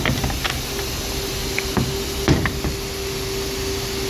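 Several sharp knocks and clicks of plastic evap charcoal canisters being handled and set down on a workbench, the loudest about two and a half seconds in, over a steady faint hum.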